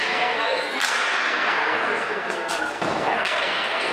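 Ball hockey in play: sticks cracking against the ball and against each other, with one sharp crack about a second in and a duller thud near three seconds, over players' shouts.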